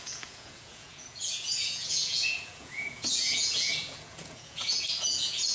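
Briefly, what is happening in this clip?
Small birds chirping in repeated bursts of quick high notes.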